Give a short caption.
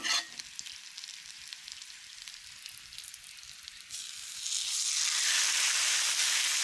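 Food frying in a cast iron skillet: a spatula scrapes and clacks against the pan as potatoes and onions are stirred.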